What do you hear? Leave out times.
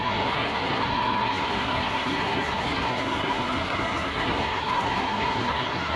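Model freight train rolling past on the layout's track: a steady running noise of wheels on rail, with a thin steady whine above it.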